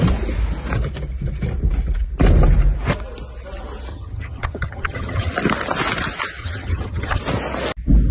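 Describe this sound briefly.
Muffled handling noise from a lowered, covered camera.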